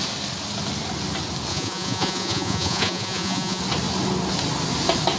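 Wok stir-frying over a high flame: a steady rush of fire and sizzling steam, with sharp clinks of the metal ladle striking the wok, one about three seconds in and two close together near the end.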